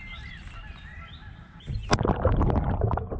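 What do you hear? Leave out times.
Geese honking, a string of short repeated calls over a quiet background.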